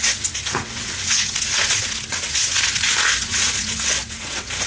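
Plastic bubble wrap crinkling and crackling irregularly as hands unwrap a small perfume bottle.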